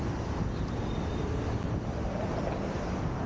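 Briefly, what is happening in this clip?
Wind buffeting a helmet-mounted camera's microphone while cycling, over city traffic noise.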